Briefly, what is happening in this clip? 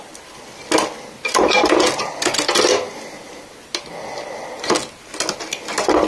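Metal claw clippers snipping and clinking while a pine grosbeak's overgrown claws are trimmed, with handling rustle. The sound is a run of irregular sharp clicks and rattles in clusters, with short quieter spells in between.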